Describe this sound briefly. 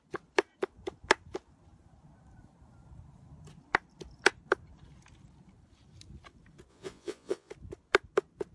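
Heavy meat cleaver chopping chicken fillet on a wooden cutting board.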